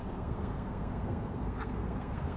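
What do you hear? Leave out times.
Engine hum and road noise heard from inside a moving car, steady throughout.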